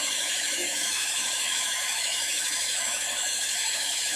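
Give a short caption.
Steady, even hiss that does not change, with faint scratching from a marker writing on a whiteboard beneath it.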